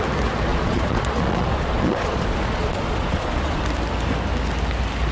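Steady rain falling on leaves and grass, a soft even hiss with a few sharper drip taps.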